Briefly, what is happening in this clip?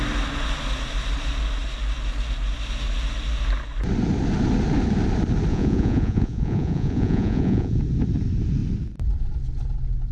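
Duramax V8 turbodiesel in an H2 Hummer accelerating hard.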